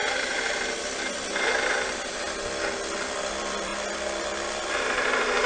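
Harbor Freight 1x30 belt grinder, converted to a DC motor, running, with the bevel of a steel lathe scraper being ground on the belt; the sound gets louder and brighter about four and a half seconds in.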